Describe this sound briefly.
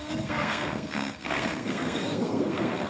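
Electric RC helicopter's main rotor on Zeal Energy blades whooshing in flight, swelling and fading in loudness as it manoeuvres, with a thin high whine running under it.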